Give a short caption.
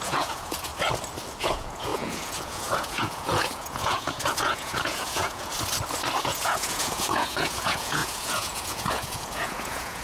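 Small dogs at rough play, giving short yaps and yelps over scuffling and rustling in the grass.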